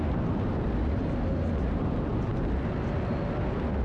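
Steady wind rushing and buffeting over the camera microphone during a tandem parachute descent under an open canopy.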